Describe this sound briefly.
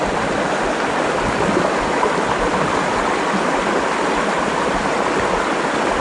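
Shallow mountain stream running over rocks.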